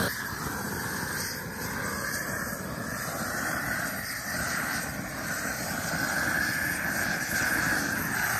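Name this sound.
gas burner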